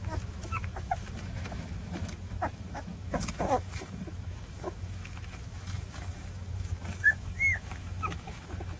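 Seventeen-day-old rough collie puppies making faint, scattered little squeaks and whimpers, with two louder short squeals about three quarters of the way through.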